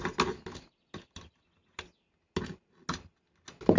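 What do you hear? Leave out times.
Screwdriver and small metal parts of a VCR head drum motor clicking and tapping as it is unscrewed and handled.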